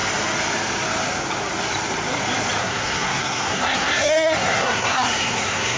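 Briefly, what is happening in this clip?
A truck engine running steadily nearby.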